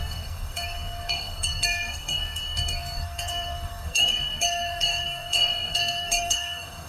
In a pasture field, a beautiful blend with cow bell and church bell. The Seine river is flowing quietly at the backyard.